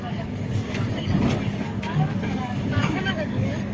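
Steady low rumble of a moving passenger train heard from inside the coach, with passengers talking over it.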